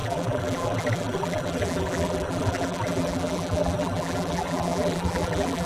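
Slitter-rewinder running steadily as a large roll of white web material winds on its slotted rewind shaft: an even mechanical running noise with a held mid-pitched whine.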